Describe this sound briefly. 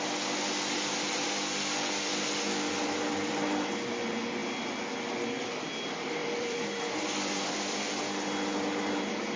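Vorwerk VK135 stick vacuum running steadily with a power head attached, being pushed back and forth over a rug; its motor makes a continuous whine with the airflow rush swelling and easing as the nozzle moves.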